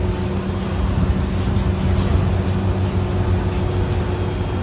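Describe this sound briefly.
Tokyo Monorail 10000 series car running, heard from inside the cabin.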